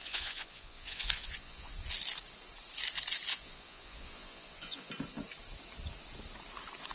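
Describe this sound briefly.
A steady, high insect chorus runs throughout.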